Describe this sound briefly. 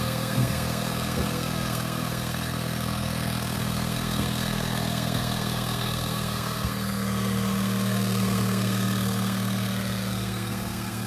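Mamod TE1A toy live-steam traction engine running steadily under steam, its single oscillating cylinder working fast.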